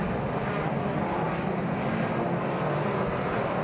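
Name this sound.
race car engines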